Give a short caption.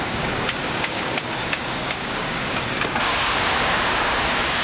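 Steady background noise of street traffic and roadside-stall bustle.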